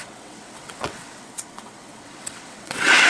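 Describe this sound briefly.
Sticker sheet and planner paper being handled: a couple of faint taps.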